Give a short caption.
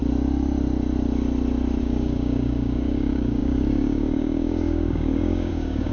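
Motorcycle engine running steadily.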